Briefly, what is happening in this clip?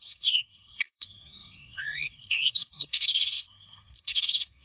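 Songbirds singing.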